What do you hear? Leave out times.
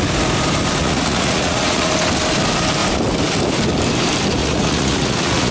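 Electric-powered CEC 6x16 sand wash plant running: water spraying and sluicing over the screen decks and wet sand churning in the twin screws, over a steady machinery rumble. It is loud and unbroken.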